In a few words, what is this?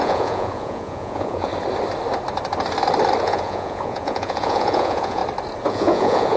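water lapping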